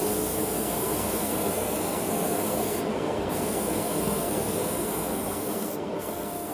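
Airbrush spraying heavily thinned rust paint, a steady hiss that starts suddenly. The hiss thins briefly twice, about three and five and a half seconds in.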